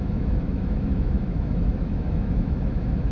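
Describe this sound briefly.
Car engine and cabin noise heard from inside the car, a steady low rumble.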